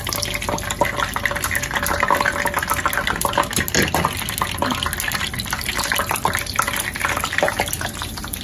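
Tortillas frying in hot oil in a skillet, a steady crackling sizzle with many small pops. A sharper knock stands out about four seconds in.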